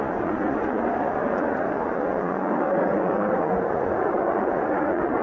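Mitsubishi F-2 fighter's single F110 turbofan engine in flight: a steady jet roar that grows a little louder near the end.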